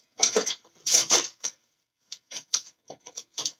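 Kitchen utensils clattering in an open drawer as a hand rummages through it: two louder rattles, then a string of short clicks.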